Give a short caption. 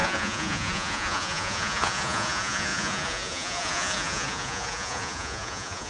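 LEGO train engine powered by two Power Functions motors, running along plastic track with a steady whirring, rolling clatter, heard from a camera riding on the train.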